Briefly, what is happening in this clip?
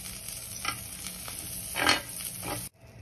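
Tandoori-marinated chicken pieces sizzling in hot oil on a grill pan.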